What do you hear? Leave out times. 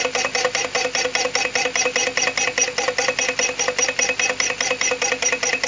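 Low temperature Stirling engine running steadily, its flywheel, crank and displacer linkage making a rapid, even ticking.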